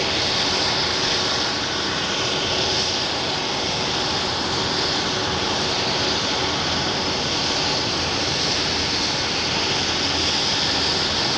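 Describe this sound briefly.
An Airbus EC135 P2+ helicopter running steadily on the ground, its twin Pratt & Whitney PW206B turboshaft engines whining under the rotor noise at an even level.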